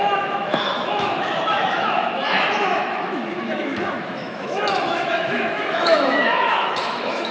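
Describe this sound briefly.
Voices calling out in an echoing gymnasium, with a basketball bouncing on the hardwood floor and scattered sharp knocks.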